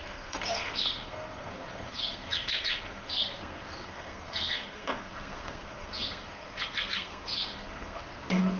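A small bird chirping again and again in short high chirps, about one every half second to a second, over the faint hiss of murukku deep-frying in oil. A few sharp clicks cut in, the loudest near the end.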